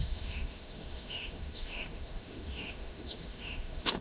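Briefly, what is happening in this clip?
Outdoor ambience.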